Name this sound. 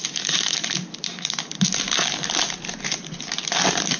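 foil wrapper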